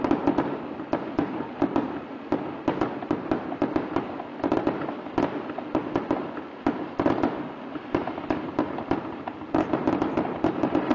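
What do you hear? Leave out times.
Fireworks display: shells bursting in rapid, unbroken succession, a dense barrage of bangs and crackling.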